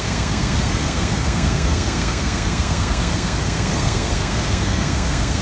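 Tegenungan Waterfall's water plunging into its pool: a steady, even rush of falling water with no let-up.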